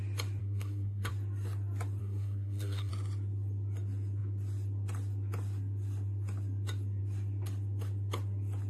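Metal spoon stirring sugar and ground cinnamon in a ceramic bowl, scraping and ticking against the bowl at an uneven pace, over a steady low hum.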